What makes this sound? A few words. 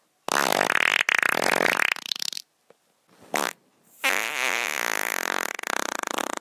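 fart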